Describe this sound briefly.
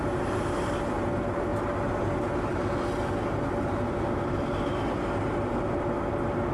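Kyoto City Bus running, heard from inside the passenger cabin: a steady engine drone with a constant hum that holds one pitch throughout.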